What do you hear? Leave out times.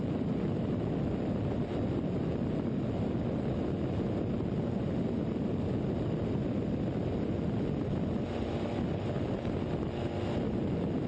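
Flex-wing microlight trike in flight: the steady, loud drone of its engine and propeller mixed with wind rushing over the open-mounted camera's microphone.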